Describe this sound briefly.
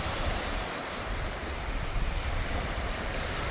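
Small surf washing onto a sandy beach in a steady hiss of breaking waves, with wind buffeting the microphone in uneven low rumbles.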